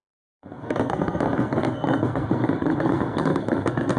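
Aerial fireworks bursting overhead in a dense, rapid run of crackling pops, starting about half a second in.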